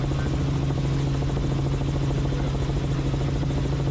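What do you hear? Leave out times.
Helicopter in flight: a loud, steady rotor and engine drone with a constant low hum that does not change.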